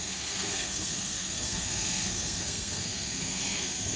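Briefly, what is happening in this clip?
Steam hissing steadily from BR Standard Class 4 2-6-4 tank locomotive 80097 as it stands wreathed in its own steam.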